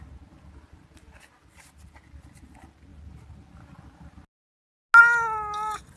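A hungry stray cat meows once, loudly, near the end, a call under a second long whose pitch dips slightly, over a faint low rumble.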